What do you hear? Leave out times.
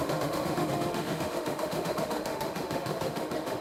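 CNY E960 portable embroidery machine stitching out a floral design: the needle runs in a rapid, even rhythm as the hoop carriage moves the fabric.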